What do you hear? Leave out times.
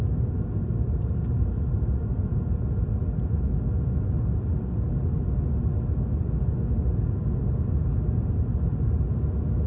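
Steady cabin rumble of a Swiss Airbus A220-300, the sound of its Pratt & Whitney geared turbofan engines and airflow heard from inside the cabin, with faint steady whine tones above the low rumble.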